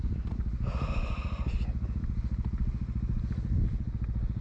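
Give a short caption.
Suzuki DR650's single-cylinder four-stroke engine running at low revs with an even beat.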